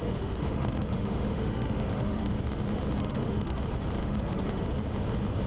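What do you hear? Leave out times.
Steady in-cabin running noise of an E5 series Shinkansen at high speed: a constant low rumble with a steady hum, heard inside the passenger car.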